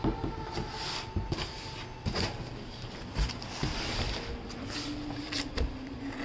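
Hands handling a cardboard box, with several sharp knocks and taps spread irregularly over a few seconds.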